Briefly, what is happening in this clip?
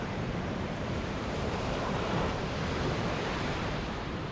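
Storm surf breaking and washing up the sand, a steady rush that swells each time a wave breaks, with gusts of wind rumbling on the microphone.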